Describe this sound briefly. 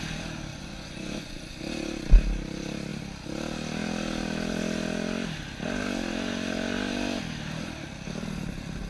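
Yamaha YZ250F dirt bike's four-stroke single-cylinder engine being ridden on a trail, revving up and down as the rider works the throttle and gears.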